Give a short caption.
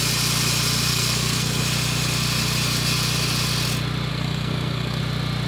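Floor saw's Honda GX390 single-cylinder petrol engine running steadily at full throttle while its diamond blade wet-cuts concrete, a hissing grind of blade on slab over the engine tone.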